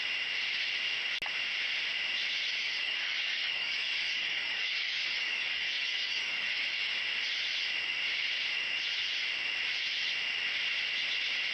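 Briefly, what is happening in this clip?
Night insect chorus.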